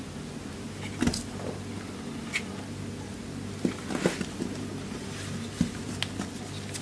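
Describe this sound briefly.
Gloved hands squeezing kinetic sand and packing it into a plastic mould: soft crunches and rustles.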